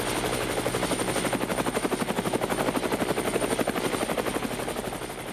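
A rapid, even chopping pulse, about eight beats a second, like a rotor, fading out near the end.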